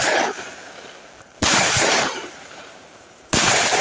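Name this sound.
fireworks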